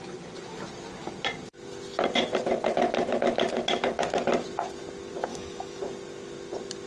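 Spatula stirring thick cake batter in a glass bowl: a quick run of light knocks and wet slaps against the glass, about six a second, lasting a couple of seconds in the middle, with a single knock just before.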